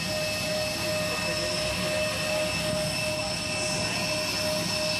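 Steady aircraft jet turbine whine over a constant rushing noise, with several high, unchanging tones.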